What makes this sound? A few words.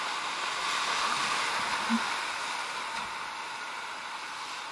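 river rapids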